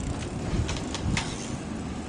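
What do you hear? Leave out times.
Seibu 6000-series electric commuter train running on the track.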